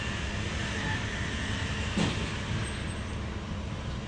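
Steady low background rumble, with one brief click about two seconds in.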